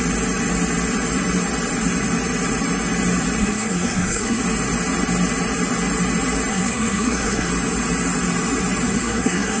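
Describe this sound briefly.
An electric drill run in four pairs of short bursts on a steel knife blank.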